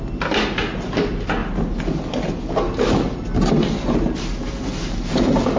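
Handling noise from a plastic power adapter and its splitter cables being picked up, turned over and set down on a wooden table: irregular rustles, scrapes and knocks.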